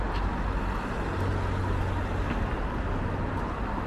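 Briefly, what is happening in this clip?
City street traffic: a steady rumble of passing cars.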